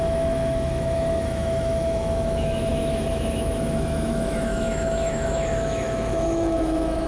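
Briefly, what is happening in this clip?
Dense experimental drone-and-noise mix.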